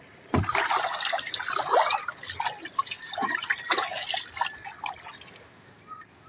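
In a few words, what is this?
water splashing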